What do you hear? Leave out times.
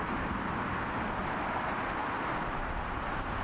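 Boeing 777-300ER jetliner passing low on landing approach: a steady jet rush from its GE90-115B turbofans.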